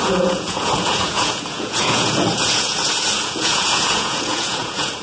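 Soft, irregular rustling and handling noises close by, with louder bursts about one and a half and three and a half seconds in, and a faint voice near the start.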